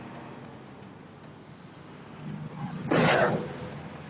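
A single short cough about three seconds in, just after a low throat sound, over faint steady background noise.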